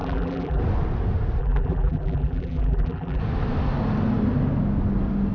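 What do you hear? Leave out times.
Wind buffeting the microphone on a moving bicycle, with road traffic passing close alongside.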